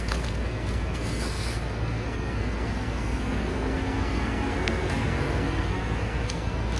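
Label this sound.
slurping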